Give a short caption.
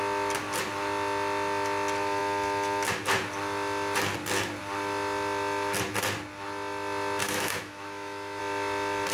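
Stick (arc) welding on a steel sander part held in a vise.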